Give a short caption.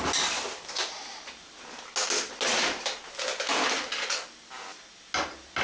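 Cordless drill running in short bursts while boards are pre-drilled.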